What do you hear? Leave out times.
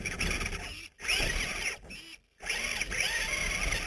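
Onboard sound of an electric Traxxas Slash RC short-course truck racing on dirt: a high motor and gear whine over tyre and chassis rumble.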